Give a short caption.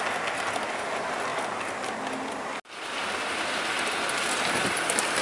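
OO gauge model train running along the track: a steady rolling hiss of wheels and motor.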